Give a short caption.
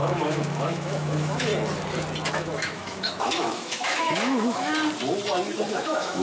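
Beef sizzling over a charcoal grill, with metal chopsticks clicking against a bowl as the meat is mixed through a seasoned green-onion salad.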